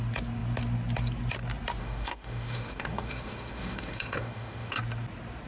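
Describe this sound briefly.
Batoning firewood.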